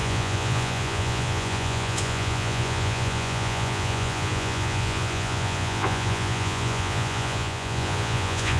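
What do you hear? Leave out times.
Yakisoba noodles and vegetables sizzling in a wok as they are stir-fried with a spatula, over a steady low fan hum. A couple of light spatula taps against the pan.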